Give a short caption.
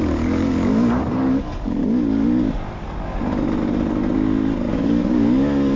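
Off-road dirt bike engine on the rider's own bike, revving up and down again and again as the throttle is worked over rough trail and up a dirt climb.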